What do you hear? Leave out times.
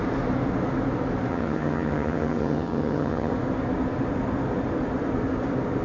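A batch of about a hundred pieces of tofu deep-frying in a large wok of hot oil: a steady frying noise over a constant low hum.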